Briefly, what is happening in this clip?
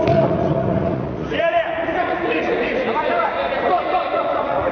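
Men's voices shouting and calling over one another during an indoor five-a-side football match, with the occasional thud of the ball being kicked.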